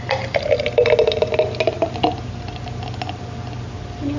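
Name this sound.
shaker cup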